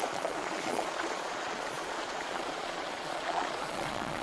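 Shallow river flowing, a steady rush of water, with small irregular splashes from dogs drinking and wading at its edge.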